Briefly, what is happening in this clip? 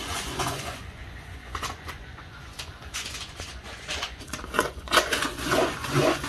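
Masking tape being peeled off a freshly spray-painted engine block, crackling and tearing in irregular pulls with scattered clicks.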